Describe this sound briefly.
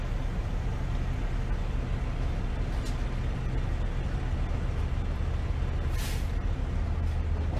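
The 470 hp Detroit Series 60 diesel of a 2010 Pierce Velocity fire engine running steadily, heard from inside the cab.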